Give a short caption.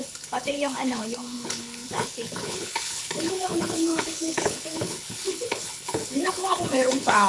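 Food sizzling in hot oil in a pan as it is stirred, with repeated short clicks of a utensil against the pan.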